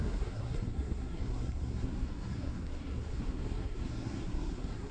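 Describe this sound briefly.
Scania L94 coach's diesel engine idling steadily.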